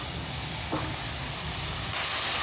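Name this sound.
frying pan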